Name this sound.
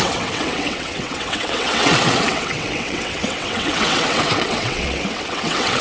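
waves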